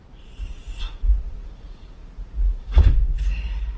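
A man's forceful breathing during a training drill, and about three seconds in a single heavy thud with a low ring dying away over about a second.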